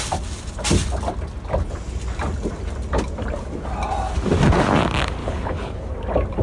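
A boat rocking at its mooring in high wind: scattered knocks and creaks from the hull and fittings over a steady low rumble of wind. A louder clunk with a rustle comes about four and a half seconds in.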